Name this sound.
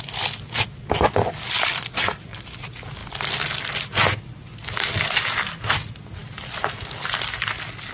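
slime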